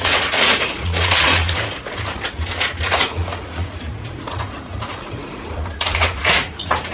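Christmas wrapping paper being torn and crumpled by hand as a small gift is unwrapped, in several short crackling rustles.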